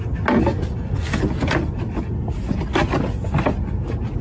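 Plywood shooting-table top being set onto its interlocking plywood base and pressed into place: a series of wooden knocks, the loudest about two-thirds of half a second in.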